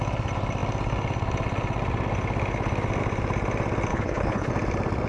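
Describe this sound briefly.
Hangkai 12 hp outboard motor running steadily, driving the inflatable boat along.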